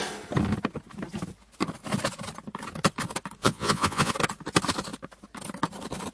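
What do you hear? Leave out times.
A small metal hand tool scraping hardened calcium scale out of a whole-house humidifier's water pan. A few longer scraping strokes come first.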